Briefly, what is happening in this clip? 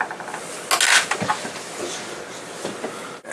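Light clicks and taps from fly-tying scissors and tools being handled.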